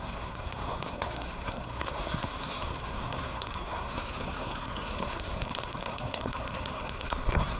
Opechensky Posad, Novgorodskaya region, Russia - Opechensky Posad August 07 2011 night
Night recording of camp-fire in small Russian town.